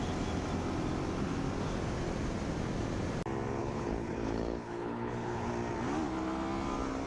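Suzuki DR-Z400's single-cylinder four-stroke engine under way, mixed with wind rush for the first half. After a sudden break about three seconds in, the engine note is clearer and rises and falls with the throttle, dipping briefly and climbing again about five and a half seconds in, as on a gear change.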